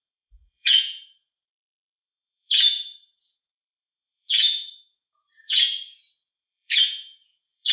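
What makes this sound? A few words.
budgie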